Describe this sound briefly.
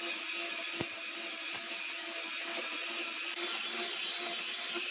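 Angle grinder with a sanding disc running against wood: a steady motor whine under the hiss of the abrasive on the grain.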